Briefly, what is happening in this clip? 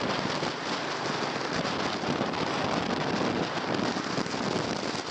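Riding on a motorbike: wind buffeting and crackling on the microphone over the motorcycle's engine and road noise.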